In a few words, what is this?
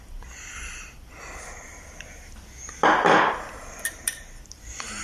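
breathing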